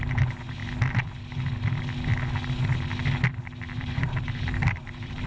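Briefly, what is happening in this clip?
Bass boat running fast across choppy water: a steady low outboard motor drone under wind buffeting the microphone, with the hull slapping and banging over the waves.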